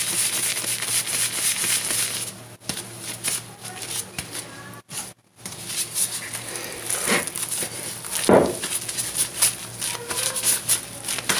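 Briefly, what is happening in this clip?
Plastic-gloved hands crinkling and rustling as they knead and roll methi paratha dough into balls.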